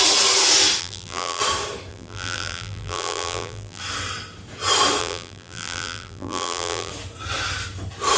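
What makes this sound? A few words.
breathing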